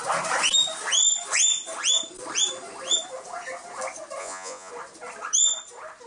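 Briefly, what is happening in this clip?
Guinea pigs wheeking.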